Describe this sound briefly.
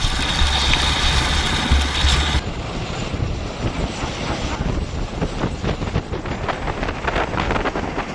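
MV-22 Osprey tiltrotor running on the ground with its rotors turning, loud and steady, its rotor wash buffeting the microphone with gusts.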